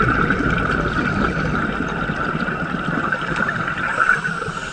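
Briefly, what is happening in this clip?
Scuba diver breathing through a regulator underwater.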